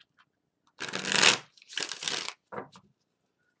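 A deck of tarot cards being shuffled by hand: three short bursts of card rustle, the first starting about a second in and the loudest.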